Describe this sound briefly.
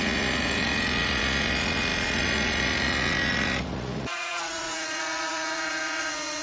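Bench grinder running with a loose cotton buffing mop as a brass bell is held against it for polishing: a steady motor hum under a rubbing hiss.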